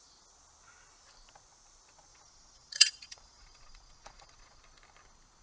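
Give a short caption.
An adjustable wrench working a brass flare nut loose on a copper refrigerant line.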